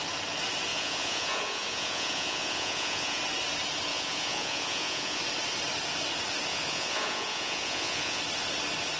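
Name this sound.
CNC router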